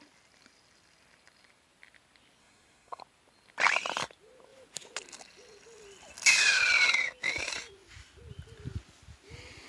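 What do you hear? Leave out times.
Rubber bulb syringe being squeezed into a soil burrow: mostly quiet.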